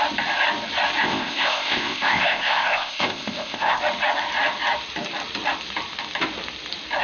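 Minced dried shallots and garlic sizzling in hot lard in a nonstick frying pan, being fried until fragrant, with irregular crackling. They are stirred with wooden chopsticks that scrape and tap the pan.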